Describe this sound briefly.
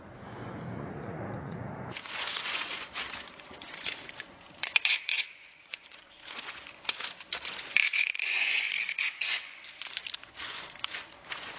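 Plastic mailer bags crinkling and rustling as packages are handled on a counter, with many sharp, irregular crackles and clicks.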